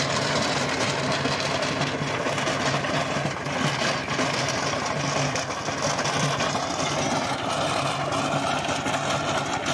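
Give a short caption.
Mahindra Yuvraj mini tractor's single-cylinder diesel engine running steadily under load, driving a rear rotavator that churns through dry soil.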